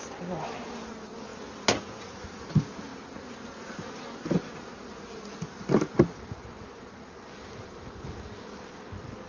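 Honeybees buzzing steadily around an open hive, a constant hum, with a few short sharp knocks about one and a half to five and a half seconds in.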